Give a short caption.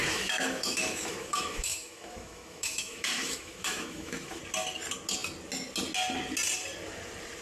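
Steel ladle stirring chopped tomatoes and onions in a metal pressure cooker, clinking and scraping against the pan in a run of irregular knocks.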